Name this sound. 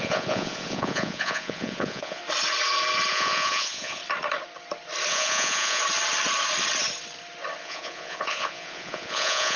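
saw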